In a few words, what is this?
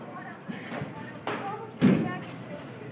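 baseball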